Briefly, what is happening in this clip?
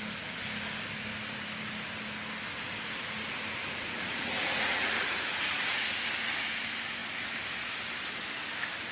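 Rain and road traffic on a flooded street.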